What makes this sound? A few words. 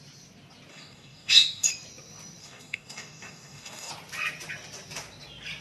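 lovebird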